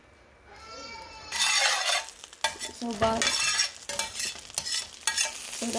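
Butter sizzling and foaming in a hot stainless steel pan as a utensil stirs and scrapes it around. The sizzle starts loud about one and a half seconds in and comes in uneven surges with each stir.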